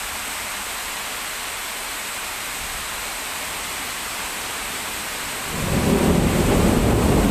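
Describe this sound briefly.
Steady hiss of heavy rain.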